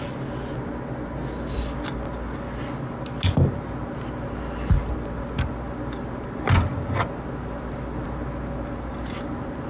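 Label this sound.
clicks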